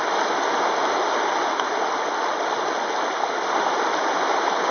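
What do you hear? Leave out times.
Shallow rocky stream rushing steadily over and between boulders in broad riffles, an even, unbroken wash of water noise.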